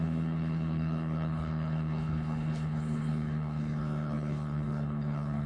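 STL-10 outdoor warning siren sounding a steady, low tone with a stack of overtones, manually activated for a siren test.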